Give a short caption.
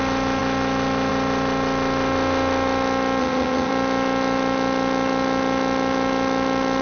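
Steady electrical hum and whine with many fixed tones, picked up by an in-vehicle multi-camera recorder.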